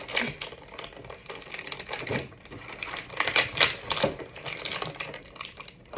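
Clear plastic bag crinkling and crackling as it is handled and pulled open to free small plastic toy figures, in quick irregular crackles with louder bursts around two and three and a half seconds in.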